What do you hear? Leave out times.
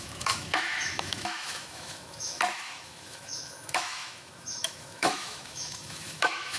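A machete chopping into the base of a standing green bamboo stalk.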